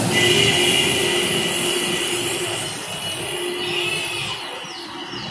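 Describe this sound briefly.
Compressed-air spray gun hissing with a high whistle as it sprays the final coat of finish onto a wooden door.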